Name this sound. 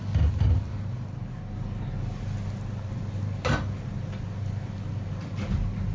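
pot lid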